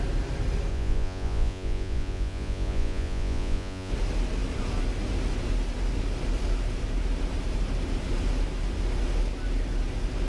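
Steady, loud engine and airflow noise of a C-17 Globemaster III's four turbofan engines, heard inside the flight deck as the jet moves along the runway, deepest at the bottom.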